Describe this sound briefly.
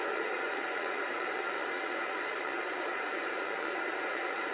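CB radio speaker putting out steady, loud static hiss on the AM 11-meter band.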